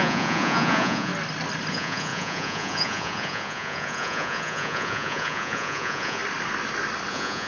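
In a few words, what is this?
voices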